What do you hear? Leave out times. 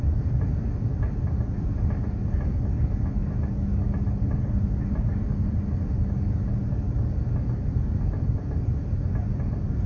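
Steady low rumble of a container ship underway at sea, with a constant hum running through it.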